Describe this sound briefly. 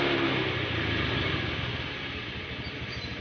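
Honda scooter engine running steadily, revved up now and then, several swells in loudness, while it runs on injector cleaner fed through a hose into the fuel line to clear carbon from the injector nozzle.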